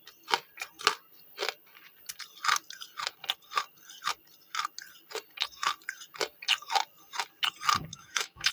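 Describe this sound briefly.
Slate pencil being bitten and chewed with crisp crunches.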